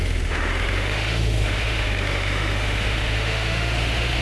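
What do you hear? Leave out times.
Heavy truck engine running at idle.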